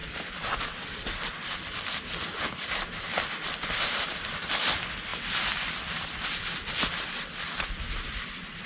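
Crinkly rustling of nylon fabric as a puffy black insulated garment is squeezed and pulled out of its stuff sack, with many small crackles and scrapes of handling; loudest around the middle.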